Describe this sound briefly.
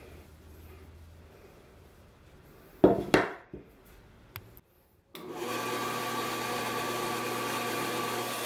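Plywood and tools being handled on a workbench: scattered knocks and clicks, faint scratchy marking strokes, and two loud sharp knocks.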